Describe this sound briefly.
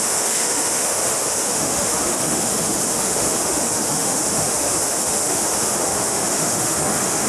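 Waves breaking and washing up a sandy beach, a steady loud rush of surf.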